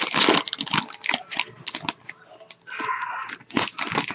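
Foil hockey-card pack being torn open and crinkled in the hands, loudest in the first second, then scattered sharper crinkles.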